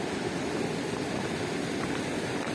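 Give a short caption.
Steady rush of a rocky mountain stream flowing over stones.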